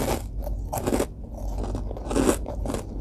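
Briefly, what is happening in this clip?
Close-up chewing of crispy fried food with a crumb coating.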